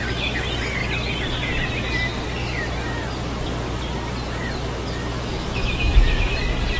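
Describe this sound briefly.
Forest ambience with small birds singing, many short chirps and trills scattered throughout over a faint steady background hiss.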